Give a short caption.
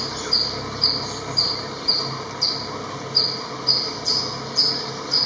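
An insect chirping steadily.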